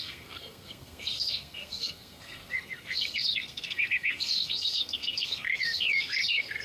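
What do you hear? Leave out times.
Small birds chirping, a busy run of quick, high, sliding notes in bursts with short lulls between.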